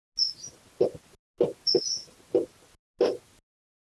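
Chalk knocking and scraping on a blackboard as letters and an arrow are written: about five short, faint knocks with a few brief high scratches between them.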